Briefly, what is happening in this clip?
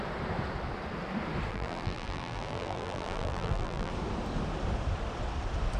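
Rough sea surf washing and breaking against the rocks of a jetty, with wind buffeting the microphone in a low, shifting rumble.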